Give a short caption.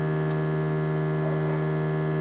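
FoodSaver vacuum pump running steadily, a constant electric motor hum, drawing the air out of a quart mason jar through a hose and jar-sealer attachment to pull the lid down into a vacuum seal.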